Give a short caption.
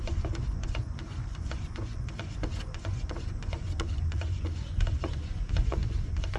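A stir stick scraping and clicking against the inside of a can of gelcoat as it is stirred thoroughly to mix back the wax that settles in it, a quick irregular run of small scrapes and taps over a steady low rumble.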